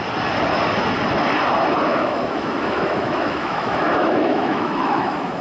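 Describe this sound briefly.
Small twin-engine business jet on its takeoff roll, engines at takeoff power.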